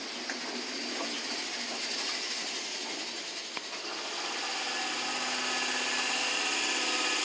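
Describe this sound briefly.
Electric multiple unit pulling out of a station, its carriages running past close by with a steady rumble and hiss.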